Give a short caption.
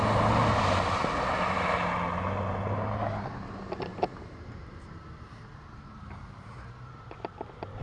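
An off-road 4x4's engine revving hard and easing off again and again as it drives through mud, with a loud rushing noise from the tyres and spray.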